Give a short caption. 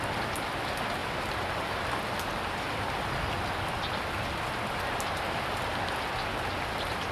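Steady rain falling, an even hiss with an occasional sharper tap of a single drop.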